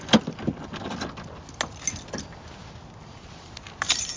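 Scattered light metallic clicks and jingling as a bluetick hound's collar and leash are handled, with a louder, longer jangling rustle near the end.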